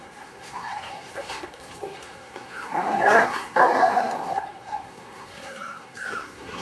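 Five-week-old Brittany puppies play-fighting, giving short high-pitched whines and yelps. The loudest stretch is a noisy burst about two and a half seconds in, and a falling whine comes near the end.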